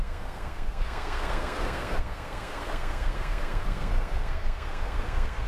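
Shallow surf washing up the sand right at the microphone, with wind rumbling on the microphone. One wash of water swells about half a second in and breaks off sharply about one and a half seconds in.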